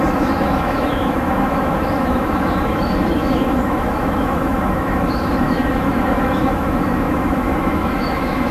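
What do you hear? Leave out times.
A large ship's machinery droning steadily with a layered mechanical hum, while small birds chirp over it now and then.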